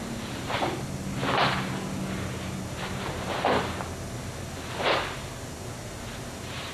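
Sharp snaps of a cotton karate uniform as kenpo strikes and a kick are thrown: four distinct cracks spread over several seconds, the loudest about one and a half seconds in, and a fainter one near the end.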